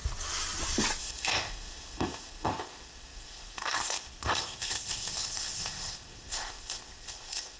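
Trading cards handled by hand: scattered light clicks and soft rustles of card stock between the fingers, the loudest about one and a half seconds in.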